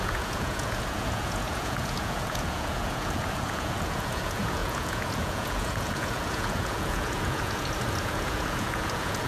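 Steady rain falling, with scattered drops ticking as they hit the car.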